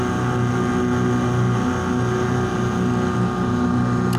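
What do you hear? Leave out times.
Small boat's motor running steadily at constant speed, a continuous hum with a low, even drone.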